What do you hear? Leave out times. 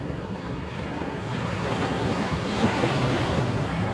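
Small waves breaking and washing up on a sandy beach, with wind buffeting the microphone.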